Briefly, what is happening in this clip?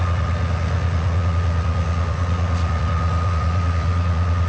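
Class 68 diesel locomotive drawing to a stand.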